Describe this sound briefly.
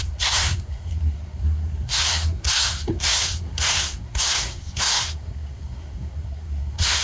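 Hard seven-row wave brush stroking through short waved hair.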